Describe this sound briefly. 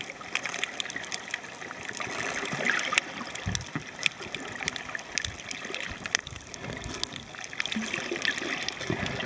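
Water heard through an underwater camera: a steady gurgling and sloshing wash with a dense crackle of fine clicks, and a few heavier low surges of water movement.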